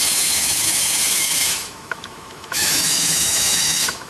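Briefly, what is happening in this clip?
LEGO Technic tank's small electric motors and plastic gear train running in two spells.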